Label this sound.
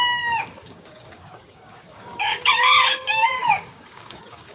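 rooster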